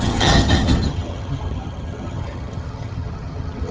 Cra., Medellín, Antioquia, Colombia - Entrada portería 2
Descripción
Sonido tónico: Gente hablando y pasando por los torniquetes
Señal sonora: Carros pasando
Micrófono dinámico (Celular)
Altura 1.70 cm
Duración 3:18
Grabado por Luis Miguel Henao y Daniel Zuluaga
24 September 2021, ~10:00